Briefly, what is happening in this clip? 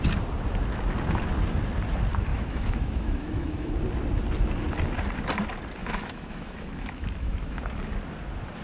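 Mountain bike ridden fast down a dirt singletrack: tyres rolling over dirt, rocks and roots with the chain and frame rattling and clattering over the bumps.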